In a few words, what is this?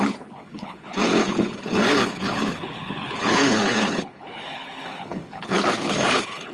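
wind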